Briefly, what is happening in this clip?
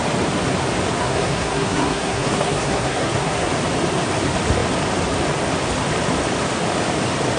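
Rocky mountain stream rushing over boulders in small cascades, a steady full rush of water.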